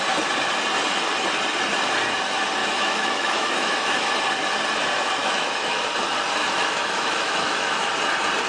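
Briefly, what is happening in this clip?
Small flat-die animal feed pellet mill driven by an electric motor, running under load as it presses grain feed into pellets. A loud, steady mechanical drone that does not change.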